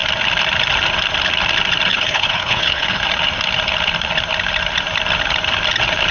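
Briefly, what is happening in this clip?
Electric motor and gearing of a toy building-brick train running, picked up by a camera riding on the train.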